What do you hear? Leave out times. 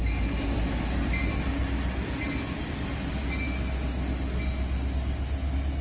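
A train passing close by: a heavy, steady rumble with a regular clicking rhythm, like wheels over rail joints, for most of its length.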